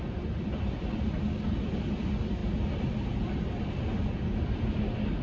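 Steady low mechanical rumble with a faint even hum, heard from inside a car at the entrance of an automatic tunnel car wash.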